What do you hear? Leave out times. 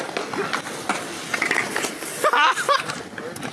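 Small hard wheels rolling on concrete, with scattered clacks and knocks of scooter and skateboard decks hitting the surface.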